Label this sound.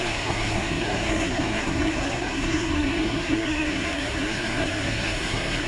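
jet ski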